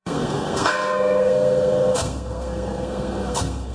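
A ringing metal percussion instrument struck three times, about a second and a half apart. The first stroke is the loudest and rings on for about two seconds. Steady street and crowd noise runs under it.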